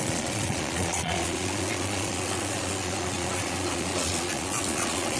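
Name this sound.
handling noise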